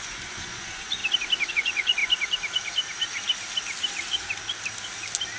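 A small bird giving a fast run of short, falling chirps, about six a second, for about four seconds. The chirps start about a second in and fade toward the end, over a faint steady hiss.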